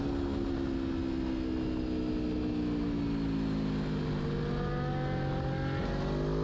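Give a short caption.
Aprilia Tuono V4 1100 Factory's V4 engine heard from the rider's seat while riding, its pitch rising and falling as the rider accelerates, shifts and rolls off.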